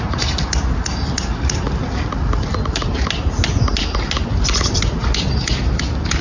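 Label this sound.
footsteps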